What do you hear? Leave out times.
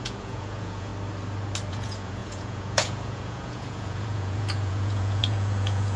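A drill bit being swapped by hand between two cordless drills: a few light clicks of bit and chuck.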